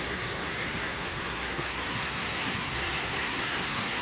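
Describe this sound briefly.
Artificial waterfall, with pumped water pouring down a rock face into a pool: a steady, even rush.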